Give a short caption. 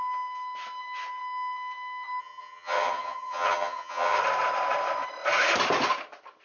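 Electric motor and gearbox of a radio-controlled model tractor under heavy load, straining against a tethered steel model excavator: a steady high whine over gear grinding.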